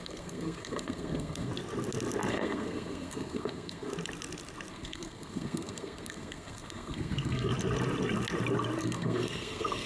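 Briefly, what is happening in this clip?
Underwater sound heard through a camera's waterproof housing: a muffled wash of water with scattered sharp clicks.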